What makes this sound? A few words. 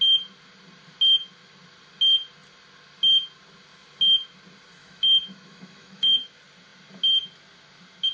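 time signal beeper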